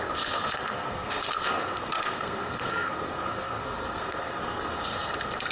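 Pages of a thick book being leafed through, paper rustling a few times over a steady hiss of recording noise.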